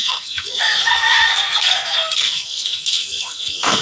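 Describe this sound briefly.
Yard chickens clucking.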